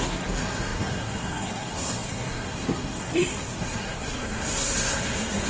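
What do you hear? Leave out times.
Outdoor roadside ambience.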